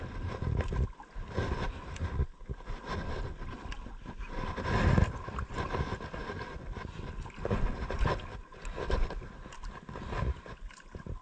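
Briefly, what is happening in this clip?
Wind buffeting the microphone and water lapping and splashing against a small boat's hull, in uneven gusts, over a faint steady high hum.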